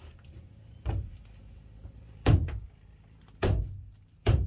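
Four heavy hammer blows about a second apart, each a dull, deep thud, while a bolt is being knocked out of the boat's timbers.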